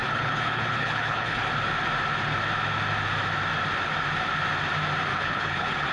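Light aircraft in flight: a steady rush of wind and propeller noise with a low engine hum underneath.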